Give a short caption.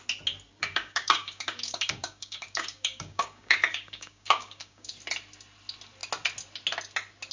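Batter-coated chicken pieces deep-frying in a pot of hot oil: a busy, irregular crackling and popping. A faint steady low hum runs underneath.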